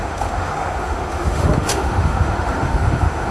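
Outdoor ambience dominated by wind buffeting the microphone, an uneven low rumble, with a single faint click about one and a half seconds in.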